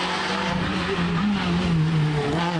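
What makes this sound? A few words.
rally car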